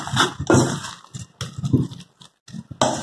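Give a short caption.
A spoon stirring and folding a thick, wet chicken and cornmeal paste in a stainless steel bowl: irregular squelches, with clicks and scrapes of the spoon against the metal.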